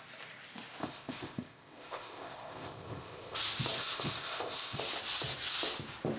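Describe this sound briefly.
Hands working upholstery fabric on a dashboard crash pad on a bench: scattered sharp clicks and short rubbing, scraping strokes.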